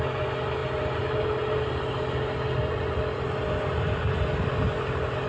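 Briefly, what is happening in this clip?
New Holland 8060 combine harvester running with a steady hum as it harvests rice.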